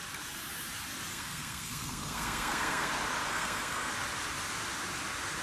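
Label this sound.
firework fountain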